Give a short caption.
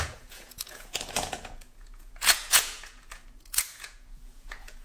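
A pistol being handled and drawn from a fabric holster: a series of sharp metallic clicks and clacks.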